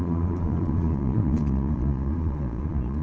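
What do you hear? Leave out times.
Cabin noise inside a Boeing 737-800 taxiing on the ground, its CFM56 turbofan engines running at low thrust: a steady low rumble.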